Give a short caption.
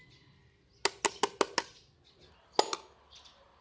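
Knife chopping strawberries on a wooden cutting board in runs of quick taps and knocks.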